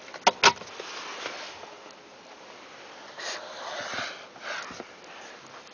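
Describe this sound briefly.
Handling noise inside a quiet car cabin: soft rustling of hands on the camera and the leather trim, with a few sharp clicks of the controls.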